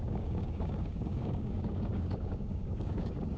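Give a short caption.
Wind buffeting the microphone of a camera carried on a moving bicycle, a steady low rumble.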